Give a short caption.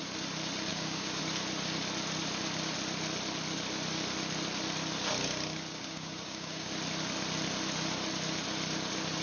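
Chaff cutter (grass chopper) driven by a small engine, running steadily, with several brief bursts of chopping noise as handfuls of dry rice straw are fed through the blades.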